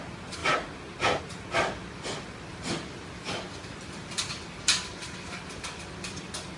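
Ceiling fan running with a faint low hum while hands work at its motor housing: a run of short scraping sounds about twice a second, then a scatter of lighter clicks.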